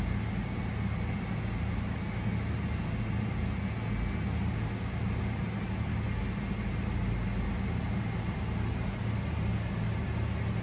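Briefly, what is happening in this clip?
Steady low rumble of cabin noise inside a Boeing 777-300ER airliner, with an even hiss above it and no change throughout.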